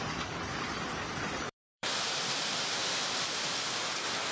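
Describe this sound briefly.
Hailstorm with heavy rain: hailstones and rain pelting down as a loud, dense, steady noise.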